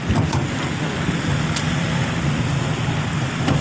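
A few sharp clacks from a lever-press french fry cutter as potatoes are pushed through its blade grid, over a steady low rumble.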